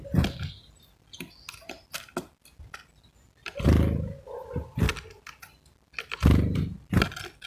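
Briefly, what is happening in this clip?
Irregular close-up taps and knocks from a great tit feeding at sunflower seeds on a wooden feeder board.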